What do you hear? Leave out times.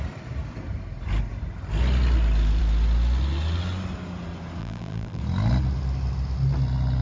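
Diesel engine sound from heavy earthmoving machines.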